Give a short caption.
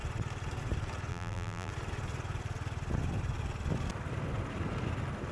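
A moving vehicle's engine running steadily, with road and wind noise.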